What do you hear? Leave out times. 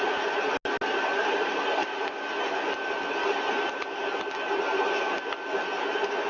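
Laboratory axial compressor stage (rotor and stator) running steadily at 80% of design speed, about 5,780 rpm. It makes a steady rush of air with a high whine held at one pitch.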